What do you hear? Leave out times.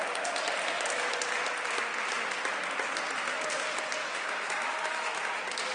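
Spectators applauding, a steady clatter of many hands clapping, with a few voices calling out in the crowd.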